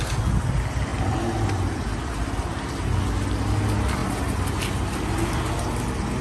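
Pickup truck's engine running close by, a steady low rumble.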